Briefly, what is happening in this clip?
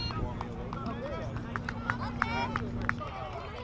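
Players calling out across an open field.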